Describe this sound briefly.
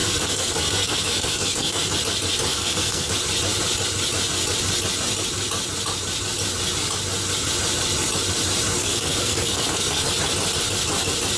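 Home-made Scotch yoke flywheel engine being turned over on the belt by an electric motor, with a steady fast clatter over a low hum. It is a brand-new engine on its first trial run, not yet running on its own.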